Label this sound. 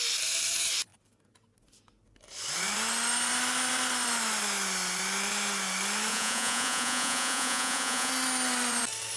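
electric drill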